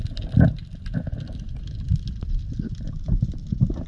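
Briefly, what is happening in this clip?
Muffled underwater sound picked up by a camera in a waterproof housing while a spearfisher swims over a reef: irregular low thuds and water movement, with a faint crackling hiss above.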